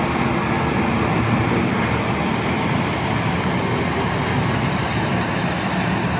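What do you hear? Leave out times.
MTU diesel engines of a high-speed catamaran ferry running at low speed as it manoeuvres in to berth: a steady rumble that grows gradually louder as the vessel comes close.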